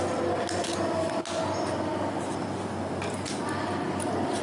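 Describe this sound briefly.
A folded sheet of paper being handled and smoothed by hand, giving a few light clicks and taps.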